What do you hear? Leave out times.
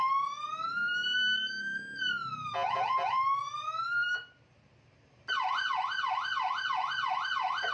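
Custom police-escort siren fitted to a Honda PCX scooter, switched through its tones one after another: a fast warble, runs of quick rising whoops, and a slow wail that climbs, holds and falls, with short breaks as the mode changes.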